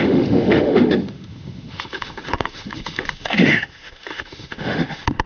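Wind rushing over a helmet-mounted microphone during a low landing approach, dying away after about a second and a half. Quieter scattered clicks and rustles follow, with a short breathy sound about three and a half seconds in.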